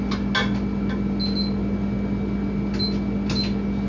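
Wooden spatula stirring a thin soy milk and starch mixture in an aluminium saucepan, with a few light scrapes and clicks against the pan's bottom and sides, over a steady low hum.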